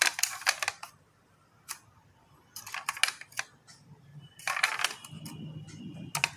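Handling noise from a die-cast toy car being turned by hand: four short bursts of clicking and rattling with quiet gaps between.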